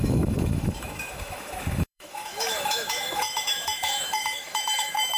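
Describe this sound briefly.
Bells worn by a grazing flock of sheep clanking irregularly and continuously as the animals move.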